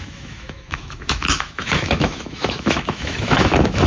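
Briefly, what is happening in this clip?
Hands handling a plastic document folder and sheets of paper: an irregular run of crinkles, rustles and light taps.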